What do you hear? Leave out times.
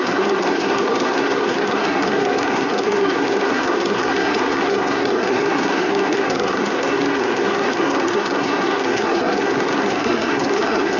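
Giddings & Lewis horizontal boring mill taking a milling cut along the cast iron shaper casting, the spindle and cutter running with a steady pitched hum and cutting noise that does not change.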